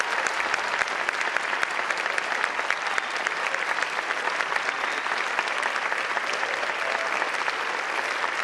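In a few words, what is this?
audience applause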